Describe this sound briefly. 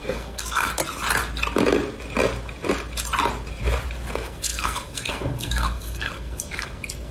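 A person biting and chewing ice.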